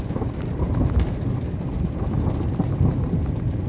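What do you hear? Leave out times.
Thunderstorm: a low rumble of thunder runs under steady rain.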